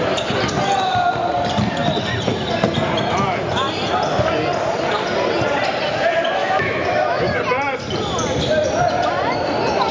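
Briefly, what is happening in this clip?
Basketball game ambience in a large gym: a ball bouncing on the hardwood court among the chatter and calls of players and spectators, all echoing in the hall.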